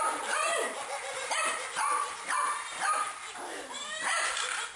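Boxer puppy barking, a string of short yappy barks about every half second, with a pause near the end.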